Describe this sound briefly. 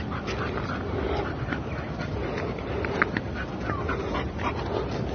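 A pit bull-type dog panting faintly as it walks, with scattered light clicks and a few sharper knocks.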